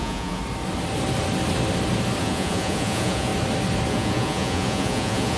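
Hwacheon Hi-Tech 450CL CNC lathe running under cut, a steady high whine over an even hiss of coolant spray. The whine steps down slightly in pitch under a second in.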